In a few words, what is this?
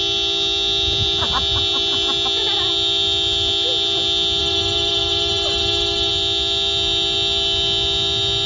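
car horn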